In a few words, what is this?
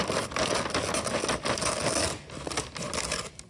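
wrapping paper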